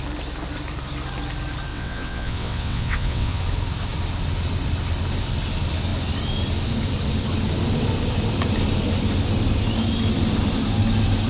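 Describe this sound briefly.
Insects trilling steadily in rapid pulsing trains.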